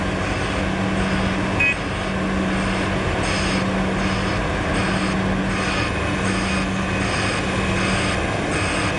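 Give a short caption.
Liebherr R974 hydraulic excavator running under load, its diesel engine and hydraulics working hard as it digs and swings a bucket of earth over a dump truck.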